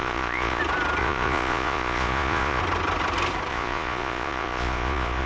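Engine idling with a steady low, pulsing hum. A few bird chirps come about half a second in, and several faint clicks sound now and then.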